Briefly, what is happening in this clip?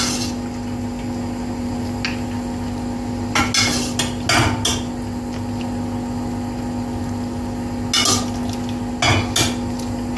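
Scattered sharp clinks and knocks of metal on a metal baking tray, about a dozen spread through, over a steady low hum.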